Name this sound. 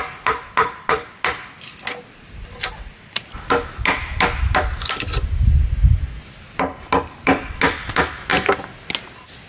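machete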